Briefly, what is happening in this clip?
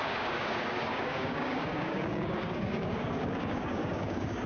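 A pair of Blue Angels F/A-18 jets flying past with a loud jet roar.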